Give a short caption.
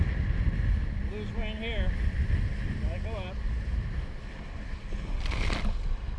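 Wind buffeting the microphone over water rushing under a kiteboard while riding.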